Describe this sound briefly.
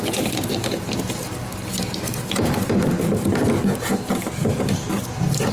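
Hands fitting a plastic mounting plate and its clip nuts against a spray-on bed liner.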